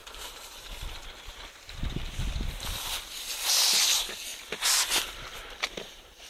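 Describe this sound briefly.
Dry fallen leaves rustling and crunching under footsteps and a sheep's hooves as the sheep comes up close. Irregular soft crunches and clicks.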